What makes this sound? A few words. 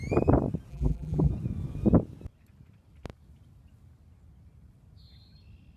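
birds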